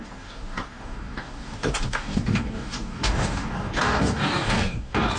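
A series of knocks and clunks in the cab of a Siemens Combino tram standing still, like a door and fittings being handled. They start about one and a half seconds in and grow louder, with the sharpest knock about four and a half seconds in.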